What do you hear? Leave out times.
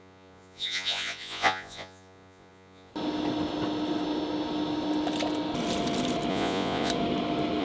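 Kitchen knife chopping vegetables on a cutting board: a few separate cuts.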